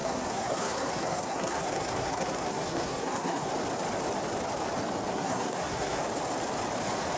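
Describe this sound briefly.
Steady rushing noise of wind and a propeller engine from an ultralight flying boat with an inflatable hull, in flight low over the sea. Wind on the microphone.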